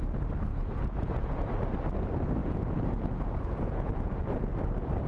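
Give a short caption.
Steady wind buffeting on the microphone of a moving GoPro, a dense low rumble with no change in level.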